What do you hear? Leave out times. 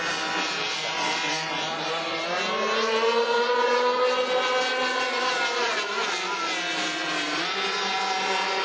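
Quad-engine 1.8 m model racing catamaran running at speed across the water.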